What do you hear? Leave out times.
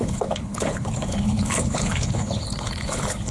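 Indian Runner ducklings splashing and paddling in a shallow tray of water.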